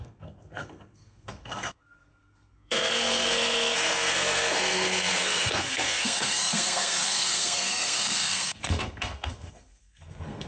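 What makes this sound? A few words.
power tool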